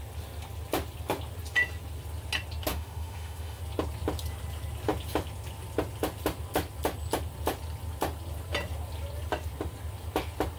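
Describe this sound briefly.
Chinese cleaver slicing braised beef brisket on a round tree-trunk wooden chopping block: runs of quick, sharp knocks as the blade meets the wood, with short pauses between runs. A steady low hum runs underneath.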